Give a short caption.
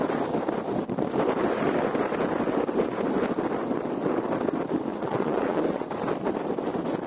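Strong, gusty downburst wind buffeting the microphone: a rushing noise that swells and dips with the gusts.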